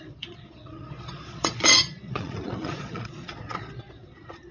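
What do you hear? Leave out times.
Metal spoon and crockery clinking as a fried egg yolk is lifted from a frying pan onto a ceramic plate and the plate is handled.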